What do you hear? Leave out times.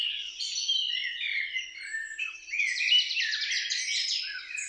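Several songbirds singing and chirping at once, a dense run of overlapping high phrases that goes on with only brief lulls.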